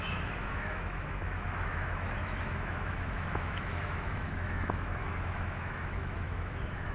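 Outdoor ambience: a steady low rumble with a hiss over it, a few faint bird chirps and a couple of light clicks.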